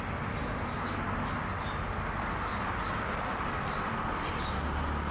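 Birds chirping with short, falling notes, repeated several times, over a steady high-pitched buzz of insects.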